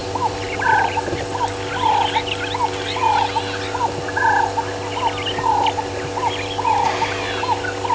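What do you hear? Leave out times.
Wild animal calls.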